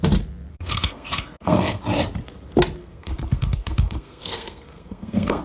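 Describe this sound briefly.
Kitchen sounds from a juice recipe.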